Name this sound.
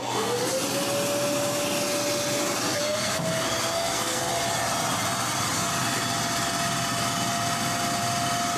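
vacuum cleaner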